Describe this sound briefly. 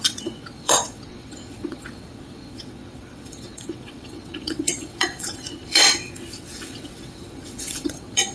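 Metal spoon and fork clinking and scraping on a ceramic plate during eating, with soft chewing between the clinks.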